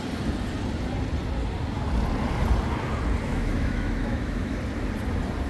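City street traffic: a steady low rumble of passing cars and motor scooters.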